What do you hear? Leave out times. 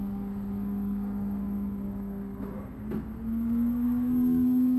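Heavy truck's engine running steadily while it hauls a flatbed trailer.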